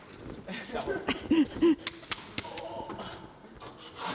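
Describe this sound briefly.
A long-handled climbing-hold brush scrubbing and knocking against holds on a climbing wall, with scattered sharp taps. Voices sound briefly in the background.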